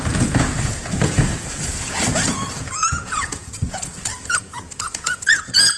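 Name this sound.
puppy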